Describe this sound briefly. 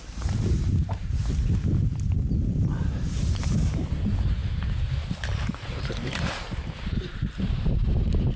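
Nylon monofilament gill net rustling and crackling, with small knocks and clicks, as hands pull it apart to free a netted fish.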